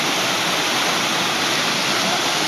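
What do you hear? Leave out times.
Whitewater rushing steadily down a steep rock slide in a mountain river.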